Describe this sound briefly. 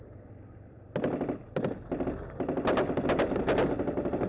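Close-range automatic gunfire.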